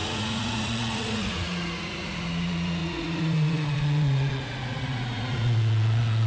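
Honda Civic Type R's turbocharged four-cylinder running loud at high revs through a Magnaflow cat-back exhaust on a chassis dyno. About one and a half seconds in, the throttle closes and the revs fall slowly and steadily as the car winds down on the rollers at the end of a pull.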